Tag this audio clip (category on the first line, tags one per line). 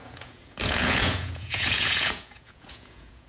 Sound effects > Human sounds and actions
playing-cards
cards
card-shuffle